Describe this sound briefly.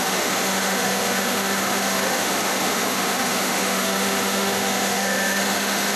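Kenwood kitchen machine's meat-grinder attachment running steadily, its electric motor humming evenly as it minces pork, chicken breast, onion and soaked bread pushed down the feed tube.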